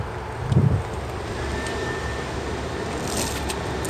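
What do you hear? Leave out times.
Tesla Roadster Sport electric car pulling away almost silently on wet pavement.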